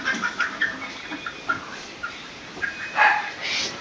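A dog whining faintly in short high-pitched bits, with one louder sound, likely a yelp, a little past three seconds in.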